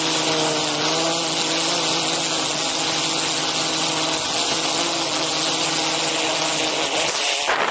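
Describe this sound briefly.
DJI Inspire 2 quadcopter's motors and propellers, heard from the camera it carries: a loud, steady whine of several pitched tones over a rushing hiss.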